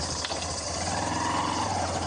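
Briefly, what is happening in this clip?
Motorcycle engine running while riding, a steady low hum mixed with rushing wind noise.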